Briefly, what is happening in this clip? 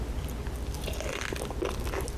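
A person chewing breaded fried chicken wings close to the microphone: wet mouth clicks, smacks and crunches.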